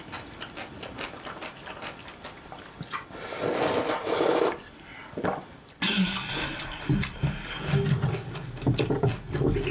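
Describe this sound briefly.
Close-miked eating of naengmyeon, Korean cold noodles in broth.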